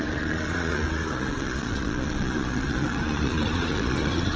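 Street traffic: a car driving past, heard as a steady low rumble of engine and tyres.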